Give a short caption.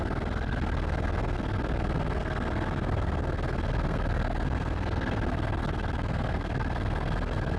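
Steady engine and rotor noise of a helicopter in flight, heard inside the cabin: a constant loud rumble with faint steady whining tones above it.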